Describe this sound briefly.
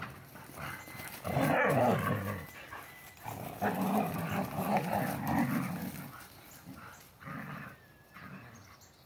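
Sighthound dogs play-fighting and growling in several spells.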